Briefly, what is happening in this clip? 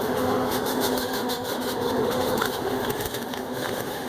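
A foil-lined seasoning mix packet crinkling and crackling as it is handled and its powder emptied into the skillet.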